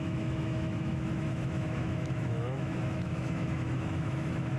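Tractor engine running steadily under load, heard from inside the cab, with a constant steady whine above the engine's drone.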